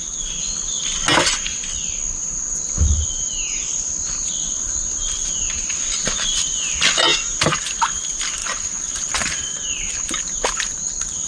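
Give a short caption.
Forest ambience.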